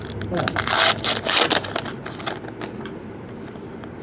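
Foil trading-card pack wrapper being torn open and crinkled, a run of short crackly rips and rustles that dies down to quieter handling after about two and a half seconds.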